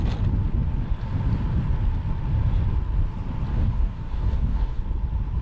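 Wind buffeting a helmet-mounted GoPro's microphone while riding a bicycle, a steady loud rumble with a thin steady hum running under it and a short click just after the start.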